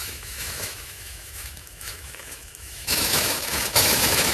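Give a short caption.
Plastic bags crinkling as they are handled.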